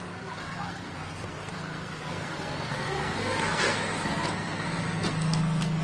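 A steady low motor hum that grows louder toward the middle and eases near the end, with faint knife scrapes and small cracks as a durian's spiky husk is cut and pried open.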